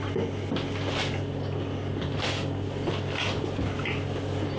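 A person chewing a mouthful of burger bun and breaded soya fillet, with a handful of short mouth clicks and smacks scattered irregularly through it.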